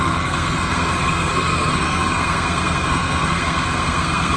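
Large vehicle engine idling steadily, a low, even drone with no change in speed.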